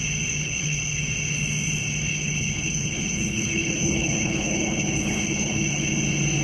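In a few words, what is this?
cricket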